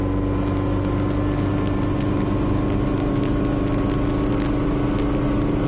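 Schweizer 300 helicopter's four-cylinder piston engine and rotors running steadily at operating RPM on the ground before takeoff, heard from inside the cabin; the pitch creeps up slightly.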